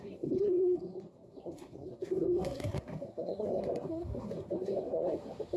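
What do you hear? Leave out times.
Serbian highflyer pigeons cooing in a loft, low wavering coos in several bouts.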